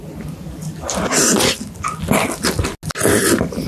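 Close-miked bite into and chewing of a soft cream-filled crepe cake. Two loud, wet, noisy bites or slurps come about a second in and again near three seconds, with a sharp wet mouth click between them.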